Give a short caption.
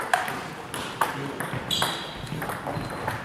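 Table tennis ball clicking off bats and the table in a series of sharp taps, with voices heard in the hall between strokes.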